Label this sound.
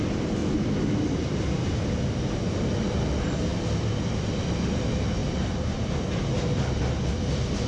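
freight train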